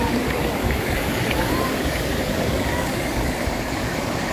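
Steady rush of fountain water jets spraying and splashing onto wet paving, with faint voices in the background.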